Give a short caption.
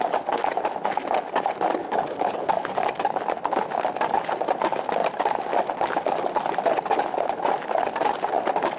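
A group of horses at a slow ride, their hoofbeats overlapping into a dense, continuous clip-clop.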